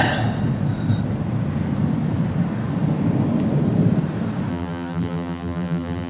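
Thunder rumbling low and slowly dying away, with rain falling. A short crackling hiss comes right at the start.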